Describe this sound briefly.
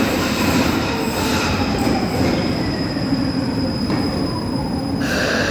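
Stuttgart Stadtbahn light-rail train running into an underground station and slowing, with steady rail noise and whines falling in pitch as it slows.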